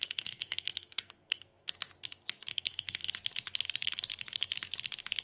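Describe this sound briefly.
Continuous typing on a 7V by Gok mechanical keyboard fitted with lubed new-old-stock vintage Cherry MX Black linear switches, a UHMWPE plate and GMK keycaps. The steady run of keystrokes is broken by a few short pauses.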